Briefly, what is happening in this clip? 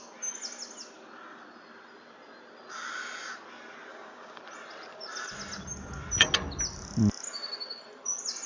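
Many birds chirping and calling in quick, repeated phrases throughout.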